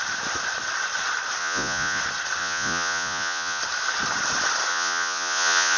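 Dog-drawn sled running over a snowy trail: a steady hiss of the runners on snow mixed with wind, with a few soft low bumps.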